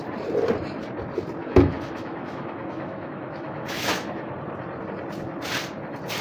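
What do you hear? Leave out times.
Tap water running into a stainless steel bowl in the kitchen sink.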